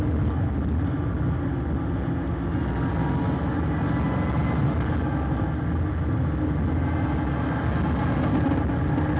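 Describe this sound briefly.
Car running at speed on an oval track, picked up by a bumper-mounted camera: a steady, loud mix of engine and road noise.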